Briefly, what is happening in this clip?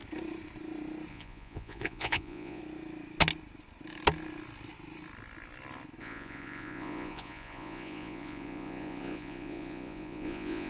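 Honda CRF450R dirt bike's single-cylinder four-stroke engine running steadily as it is ridden along the trail.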